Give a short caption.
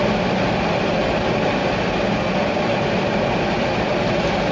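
Hot oil sizzling steadily in a pan as rosette cookie batter deep-fries on flower-shaped metal moulds.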